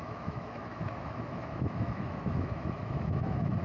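Wind buffeting the microphone: an uneven, gusting low rumble that grows stronger in the last second or so.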